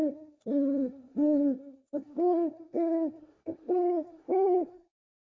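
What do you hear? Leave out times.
An owl hooting.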